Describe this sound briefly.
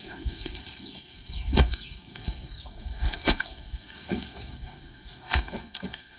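Garden hoe chopping into soil.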